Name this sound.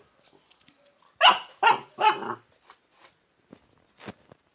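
dog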